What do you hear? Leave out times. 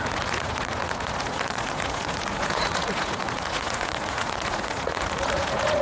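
Steady hiss of rain with many small ticks of drops. Three louder sharp knocks stand out.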